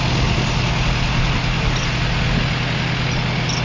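Boat engine running steadily at an even pitch, a constant low hum.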